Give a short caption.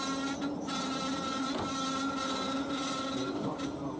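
A steam-hauled train heard from a carriage window while it runs. A long, steady whistling tone lasts throughout.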